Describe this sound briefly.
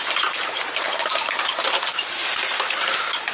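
Close-up eating sounds from cooked river snails and raw cucumber: many sharp clicks, crunches and shell clinks.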